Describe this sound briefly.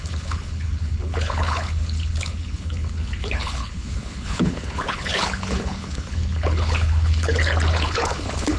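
Canoe paddling on still floodwater.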